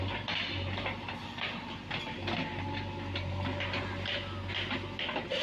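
JCB 3DX backhoe loader's diesel engine running steadily, with irregular sharp metallic clanks and knocks as the backhoe arm and bucket work.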